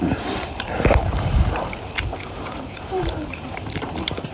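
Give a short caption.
Tableware clatter at a meal: scattered light clicks of a fork and plastic takeaway containers.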